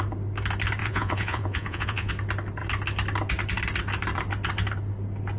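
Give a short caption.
Typing on a NuPhy Air96 low-profile mechanical keyboard with Gateron x NuPhy Low-profile 2.0 Daisy linear switches and nSA doubleshot PBT keycaps: quick runs of keystrokes broken by several brief pauses.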